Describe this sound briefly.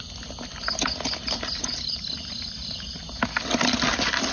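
Irregular clicks, knocks and rustles from live catch in a plastic bucket: climbing perch and freshwater snails shifting and knocking against the plastic and nylon netting as a hand sorts through them. Insects chirp steadily in the background.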